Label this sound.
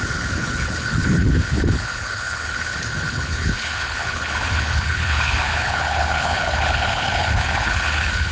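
shower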